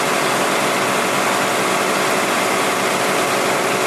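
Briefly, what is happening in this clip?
A vehicle engine idling steadily, a constant mechanical hum with several steady tones.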